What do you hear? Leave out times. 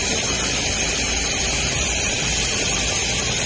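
Richpeace automatic non-stop sewing machine running, a steady mechanical noise with a thin high whine over it, amid factory background noise. A few sharp clicks stand out.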